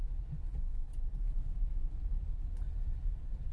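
A car on the move, heard from inside its cabin: a steady low rumble of engine and road noise.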